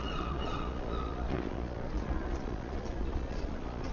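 Town-street background noise: a steady low rumble with faint, indistinct voices of passers-by.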